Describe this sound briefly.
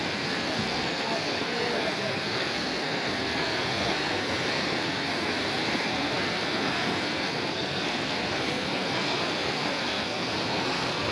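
Bhotekoshi River in flood, a fast muddy torrent rushing past in a loud, steady wash of water.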